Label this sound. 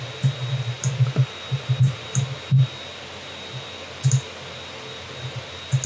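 computer mouse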